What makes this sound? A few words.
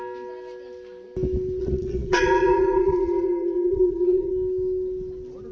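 bell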